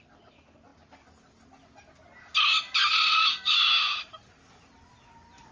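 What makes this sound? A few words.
rooster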